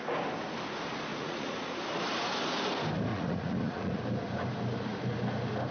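Wind and surf noise with a louder hiss about two seconds in. From about three seconds in, a ship's engine drones steadily underneath.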